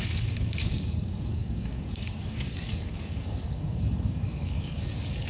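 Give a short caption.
An insect trilling in a thin, high, steady tone, over a low rumble.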